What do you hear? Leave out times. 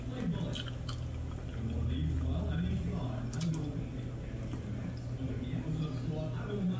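A person chewing a mouthful of chopped cheese slider on a soft bun, faint, with scattered wet mouth clicks.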